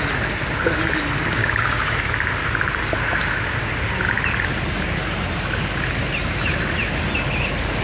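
Light rain falling steadily, with a few short, rapidly pulsed chirping calls of small animals over it.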